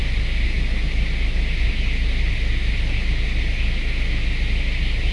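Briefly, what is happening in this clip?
Small electric motor spinning a persistence-of-vision LED globe display, a steady whir with a hiss and a low hum that does not change.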